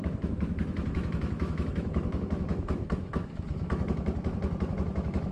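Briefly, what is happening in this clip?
A small fishing boat's engine running steadily with a fast, even firing rhythm.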